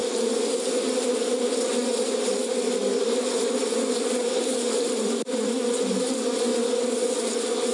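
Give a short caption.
Recorded sound of angry bees played back as an elephant deterrent: a loud, steady swarm buzz.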